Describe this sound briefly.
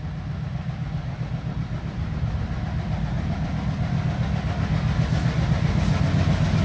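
Diesel locomotive horn: a short toot.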